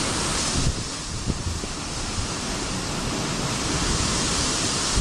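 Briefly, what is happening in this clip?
Thunderstorm: a steady hiss of rain and wind, with thunder rolling in several times.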